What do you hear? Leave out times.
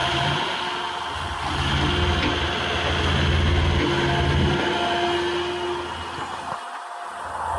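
Kubota KX080-4 midi excavator's four-cylinder diesel engine running, its load rising and falling as the hydraulics work the boom and bucket.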